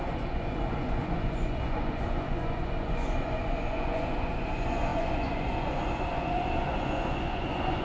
Banqiao District, New Taipei City - Take the MRT